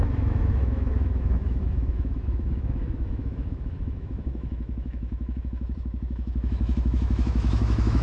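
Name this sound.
motorcycle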